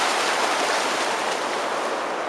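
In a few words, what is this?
floodwater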